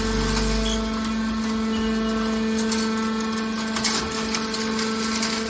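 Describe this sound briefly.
Hydraulic scrap metal baler running with a steady hum while its ejection ram pushes a compressed bale of scrap metal out of the chamber.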